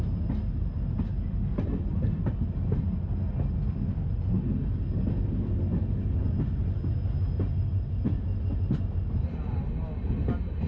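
Jan Shatabdi Express passenger train running, heard from an open coach door: a steady low rumble of wheels on the track with irregular sharp clicks from the wheels over the rails.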